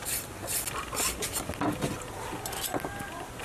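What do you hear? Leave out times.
Vegetables being handled and washed in a stainless steel bowl: scattered knocks and scrapes.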